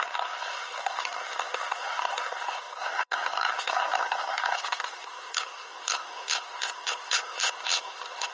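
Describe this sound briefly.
Hands rolling dough into a log on a smooth worktop, with soft rubbing and small taps.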